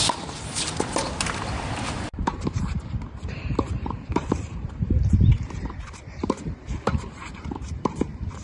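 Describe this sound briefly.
Tennis rally on a hard court: rackets striking the ball and the ball bouncing, heard as a run of sharp pops with footsteps on the court between them.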